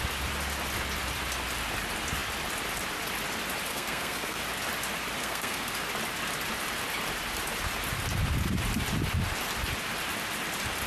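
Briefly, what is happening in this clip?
Steady rain falling on a pond and the surrounding foliage: an even hiss with scattered ticks of single drops.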